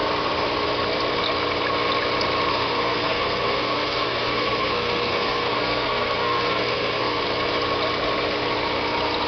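Aquarium filter running: a steady hum with an even trickling hiss of moving water.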